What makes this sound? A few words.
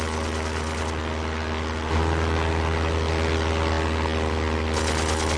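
biplane engine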